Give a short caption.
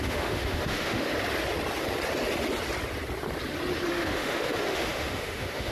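Small waves breaking and washing up the sand at the shoreline.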